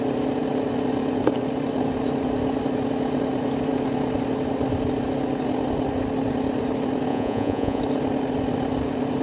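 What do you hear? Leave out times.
Light clicks and taps of metal engine parts being handled.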